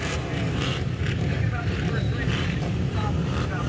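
Flat-track racing motorcycles running at the speedway, a steady low rumble with some engine pitch rising and falling, and voices over it.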